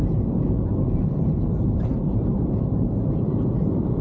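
Steady road and engine rumble heard from inside a moving vehicle's cabin.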